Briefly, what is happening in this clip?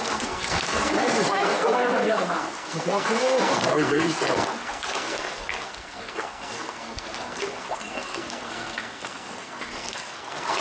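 Water splashing and sloshing as a snorkeler lowers himself off a ladder into the sea and puts his face in, with people talking nearby.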